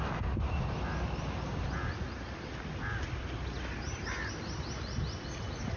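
Outdoor ambience with a steady low rumble and birds calling: a few short chirps, then a rapid trill of high, evenly spaced notes for about two seconds past the middle. A soft thump comes about half a second in.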